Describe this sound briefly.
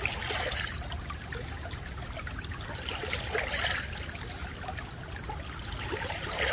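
Small shallow stream flowing and gurgling over its bed in a steady rush.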